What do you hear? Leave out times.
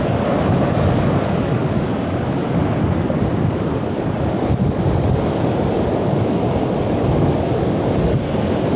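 Heavy storm surf breaking against and over a seawall: a continuous rush of churning seawater.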